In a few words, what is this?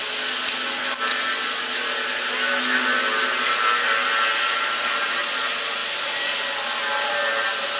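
drill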